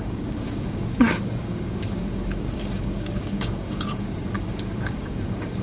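A person chewing a Twix Papa Bite dessert bite dipped in caramel sauce, with small wet mouth clicks and a brief louder bite or smack about a second in. A steady low hum runs underneath.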